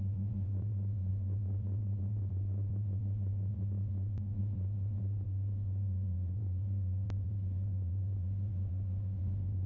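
Motorglider's engine and propeller droning steadily at an even pitch, with a few faint clicks.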